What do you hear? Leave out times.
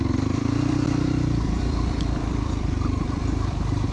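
Yamaha YFZ450 ATV's single-cylinder four-stroke engine running hard under throttle while riding.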